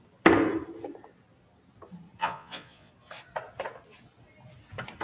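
A series of irregular clicks and knocks, the loudest a thump about half a second in.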